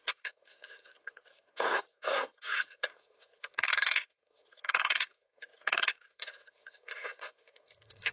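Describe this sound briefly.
A claw hammer striking a nail into pine boards.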